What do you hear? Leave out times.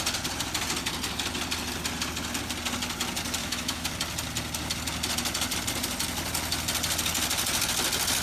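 Engine of a walk-behind tractor reaper running steadily under load as its front cutter bar mows tall palmarosa grass.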